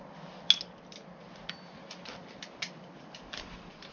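A metal wrench clicking and clinking as it is handled and fitted: a dozen or so sharp, irregular metallic ticks, the loudest a little under a second in.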